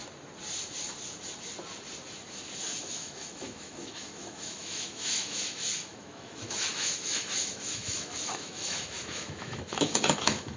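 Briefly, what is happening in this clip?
Continuous rubbing and scuffing noise.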